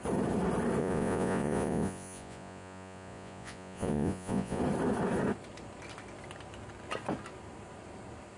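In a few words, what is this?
spray paint can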